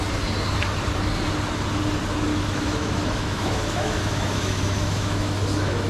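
Steady low rumble and hum of a motor vehicle running.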